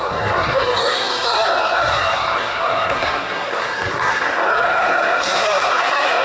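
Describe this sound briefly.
Indoor five-a-side football game in a large sports hall: players shouting to each other, with echo, and the ball thudding and bouncing on the wooden court again and again.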